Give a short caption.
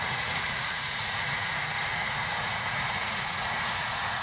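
Two F-35A Lightning II fighters taxiing, their single Pratt & Whitney F135 turbofans at taxi power.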